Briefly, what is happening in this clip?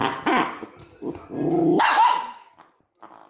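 Maltese dog barking and growling at a new toy it is wary of.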